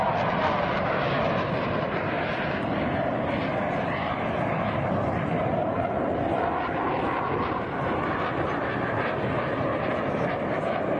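Blue Angels F/A-18 Hornet jet flying past, the steady roar of its twin jet engines shifting slowly in pitch.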